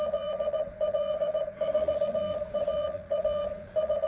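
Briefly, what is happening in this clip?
Morse code (CW) from an HF amateur radio: a single beeping tone keyed on and off in dots and dashes.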